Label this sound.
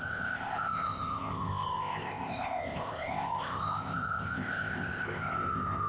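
police siren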